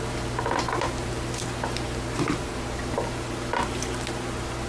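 A ladle stirring tteokbokki in an electric hot pot, giving a few faint scattered clinks and knocks against the pot, the sharpest about three-quarters of the way in, over a low steady hum.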